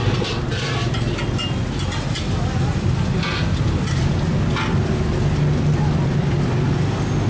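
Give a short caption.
Cabbage and leafy greens stir-frying in a wok: a steady sizzle, with the metal spatula clanking and scraping against the wok a few times, over a steady low rumble.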